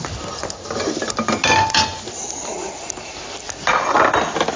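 Kitchen utensils and dishes clattering and clinking at a counter, in scattered knocks, with one short ringing clink about two seconds in.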